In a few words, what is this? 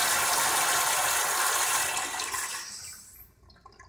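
toilet flush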